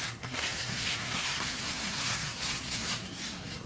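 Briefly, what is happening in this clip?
Thin black plastic bag crinkling and rustling in uneven bursts as hands open it and empty it out.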